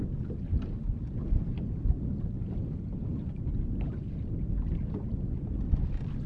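Wind buffeting the microphone in a steady low rumble, with small waves splashing against the boat's hull now and then.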